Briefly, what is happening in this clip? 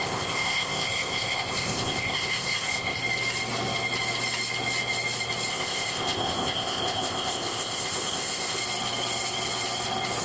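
Bandsaw running steadily with a constant motor hum, its blade cutting a kerf through a small wooden block.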